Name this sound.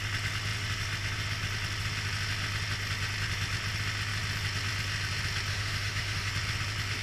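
snowmobile engine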